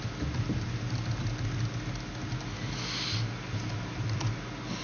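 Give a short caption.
Light laptop keyboard typing, scattered faint key clicks, over a steady low hum in the hall.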